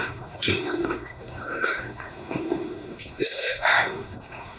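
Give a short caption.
Close-up mouth sounds of a person eating fufu and fish by hand.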